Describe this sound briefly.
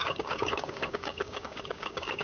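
Close-miked eating: wet chewing, smacking and slurping of spicy, oily hotpot food, with a quick run of irregular mouth clicks that never lets up.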